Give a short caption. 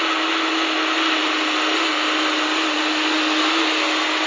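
Engine of a JCB tracked excavator running steadily under working load, a continuous mechanical drone with a low hum that shifts slightly in pitch now and then as the boom moves.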